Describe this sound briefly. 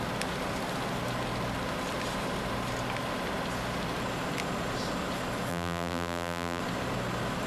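A steady low hum over a constant hiss.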